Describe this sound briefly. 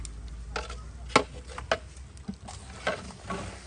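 A long flat metal ladle stirring and scraping chicken pieces in masala inside a large metal cooking pot, with irregular clanks of metal against the pot.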